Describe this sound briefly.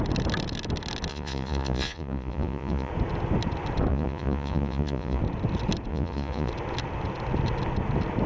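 Kaabo Wolf King GT electric scooter riding along a street: steady road and tyre noise with wind buffeting the deck-mounted microphone, broken by frequent short rattles and knocks from bumps in the road.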